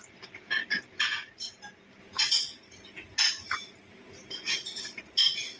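Close-up eating sounds: a string of short, crisp crunches and mouth smacks at irregular intervals, about one every half second to a second, as cucumber salad and rice eaten by hand are chewed.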